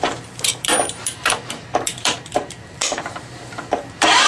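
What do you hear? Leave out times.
Tennis racket being strung on a stringing machine: the string is pulled through the frame's grommets in a few long noisy draws, among many sharp clicks and taps of the metal clamps and the string against the frame.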